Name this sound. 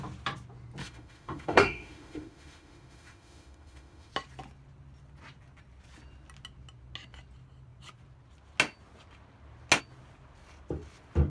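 woodworking hand tools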